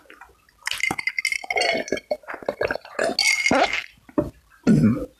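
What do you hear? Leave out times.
Close-miked mukbang eating sounds: wet chewing and mouth smacks while eating rice and chicken by hand.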